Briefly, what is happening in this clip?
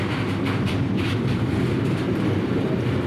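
Container freight train's wagons rolling past close by: a steady rumble of wheels on rail, with scattered clicks as the wheels pass over rail joints.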